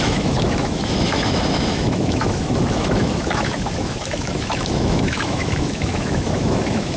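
Wind rumbling on the microphone over small waves lapping at a rocky shoreline, with a few faint clicks.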